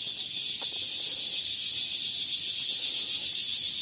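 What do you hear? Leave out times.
Evening chorus of insects.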